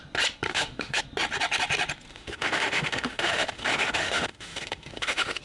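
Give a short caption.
Utility knife blade scraping along the edge of green card stock in runs of quick, rasping strokes, fraying the edge.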